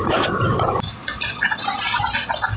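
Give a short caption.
Pot of water boiling with bok choy in it, bubbling and crackling with many small pops, while a metal ladle stirs the greens.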